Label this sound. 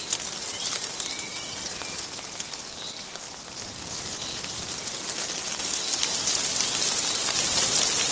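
rustling leaves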